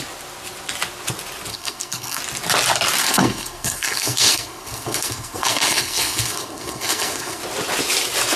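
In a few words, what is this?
plastic wrapping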